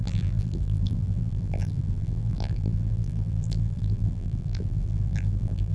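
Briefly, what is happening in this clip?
A dog gnawing a hard teal chew bone: scattered faint clicks and scrapes of teeth on the toy, over a steady low hum.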